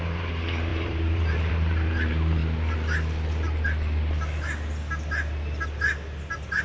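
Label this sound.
guineafowl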